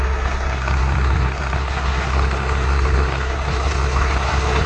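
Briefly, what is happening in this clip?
IHC tractor's diesel engine running steadily under load as it pulls a seed drill across grassland.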